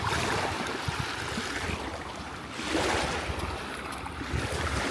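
Small waves lapping on a sandy river shore, with a louder wash about three seconds in, and wind rumbling on the microphone.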